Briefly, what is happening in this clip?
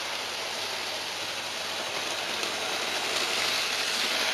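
Model train running along the layout's track close to the microphone: a steady rushing whir of motor and wheels that swells and eases slowly.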